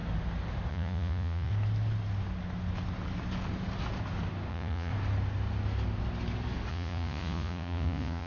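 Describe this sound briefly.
Cars passing on a wet, slushy street, a steady low rumble of engines and tyres, with wind buffeting the microphone.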